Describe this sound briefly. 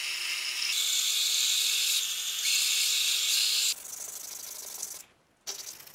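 Benchtop belt-and-disc sander running while a knife's phenolic handle is ground against the belt: a loud, even grinding hiss over a steady motor hum.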